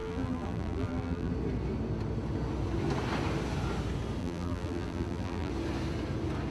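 Loaded Volvo dump truck's diesel engine rumbling at low speed as it crawls down a steel loading ramp, with wind buffeting the microphone. A short hiss comes about three seconds in.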